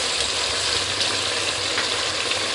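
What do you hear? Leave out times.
Chicken adobo sizzling in a pot as its soy-sauce liquid cooks down to a dry finish: a steady hiss with a few faint ticks.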